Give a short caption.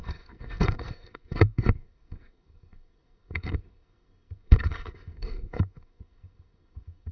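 Muffled rubbing, scraping and knocking of a handheld camera being moved about, in irregular bursts with a low rumble.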